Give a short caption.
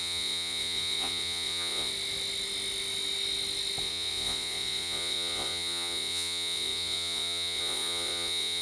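Steady chorus of calling animals, a constant high-pitched drone that never breaks.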